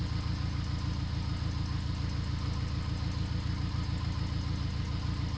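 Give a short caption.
Turbocharged Saturn Sky Redline engine idling steadily on six-month-old pump E85, just fired for the first time of the season. A thin, steady high whine rides over it: the turbo spinning.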